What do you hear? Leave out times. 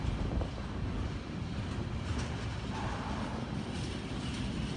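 Intermodal freight train's container wagons rolling past at close range: a steady low rumble of steel wheels on rail, with a few sharper clanks over the rail joints.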